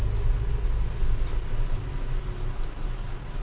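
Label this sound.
rumble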